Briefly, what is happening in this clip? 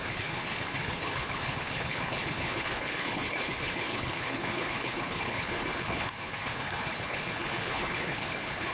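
Jharkhand Swarn Jayanti Express running at speed, heard from beside a coach: a steady rush of wheels on rails and passing air, with a steady high whine running through it.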